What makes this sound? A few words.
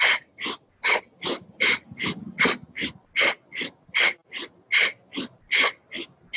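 breathing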